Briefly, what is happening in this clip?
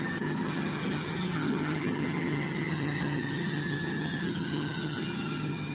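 MAX light-rail train pulling into an underground station platform, running loud and steady with a whine that slowly falls in pitch as it comes in.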